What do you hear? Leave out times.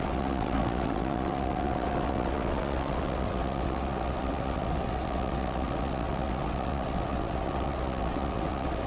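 Amana Distinctions heat pump unit running, with a steady hum from the compressor and fan.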